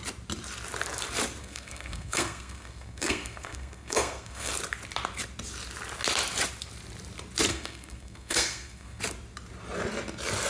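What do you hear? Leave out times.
Slime mixed with sequins, glitter and foam beads being squeezed and kneaded by hand in a glass dish: sticky crackles, pops and clicks at an uneven pace.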